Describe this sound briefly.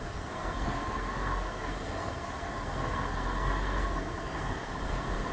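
Motorcycle engine running steadily while riding.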